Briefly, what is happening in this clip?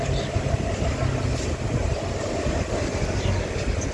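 Street traffic noise.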